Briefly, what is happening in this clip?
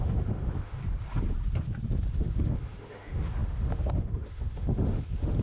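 Wind buffeting the microphone on an open fishing boat at sea: a steady low rumble that swells and eases in gusts.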